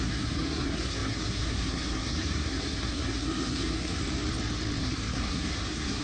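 Brutal death metal: a dense, loud, unbroken wall of heavily distorted guitar over rapid, even drumming.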